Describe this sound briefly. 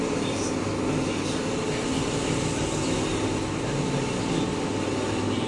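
Metal lathe running steadily, its chuck spinning a cylindrical gate-wheel roller: an even machine hum with a constant whine from the drive.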